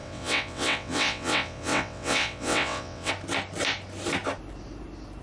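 Chef's knife slicing a red onion half into strips on a bamboo cutting board: about a dozen cuts, nearly three a second, each stroke going through the onion to the wood. The cutting stops about two-thirds of the way through.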